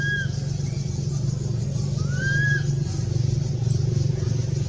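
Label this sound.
monkey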